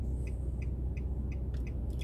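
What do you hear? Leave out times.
Car interior while driving: a steady low rumble of engine and road.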